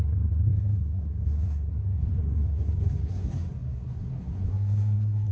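Onboard a 2013 New Flyer XDE40 hybrid bus underway: the Cummins ISL9 diesel and Allison hybrid drive give a steady low drone, which shifts in pitch near the end.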